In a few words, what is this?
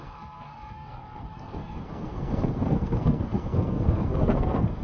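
wind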